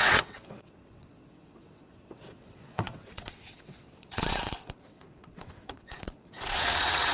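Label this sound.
power tool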